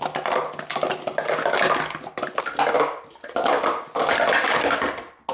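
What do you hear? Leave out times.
Speed Stacks plastic sport-stacking cups clattering on stack mats as they are rapidly stacked up and down. The fast clicks come in quick runs separated by brief pauses.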